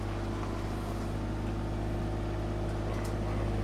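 Diesel engine of a mini excavator running steadily at an even pitch.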